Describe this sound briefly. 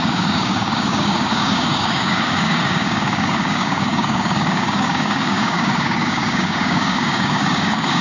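Helicopter with a shrouded fan (Fenestron) tail running on the ground, its engine and rotor giving a loud, steady whine and rush that holds one pitch throughout.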